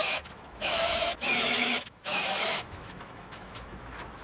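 Cordless drill boring holes into a plywood tabletop, in four short bursts of about half a second each over the first three seconds, followed by quieter low background noise.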